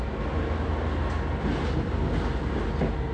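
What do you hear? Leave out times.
A moving bus heard from inside the passenger saloon, making a really loud noise.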